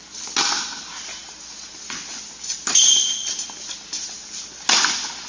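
Tennis balls struck by rackets and bouncing on an indoor hard court during a doubles rally: four sharp pops with a short echo off the hall, spaced one to two seconds apart. A brief high squeak comes with the second one.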